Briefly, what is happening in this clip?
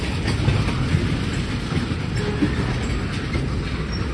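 Freight train cars rolling slowly along the track: a steady low rumble with a few sharp clicks.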